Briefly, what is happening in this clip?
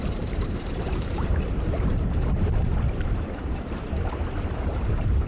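Wind buffeting the microphone, a steady uneven rumble, over the rush of flowing creek water.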